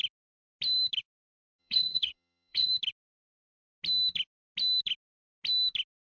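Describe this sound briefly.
Male ashy tailorbird calling.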